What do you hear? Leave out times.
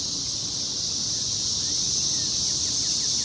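Dense chorus of 17-year periodical cicadas: a pretty loud, steady, high-pitched droning shrill that swells and eases slowly a few times.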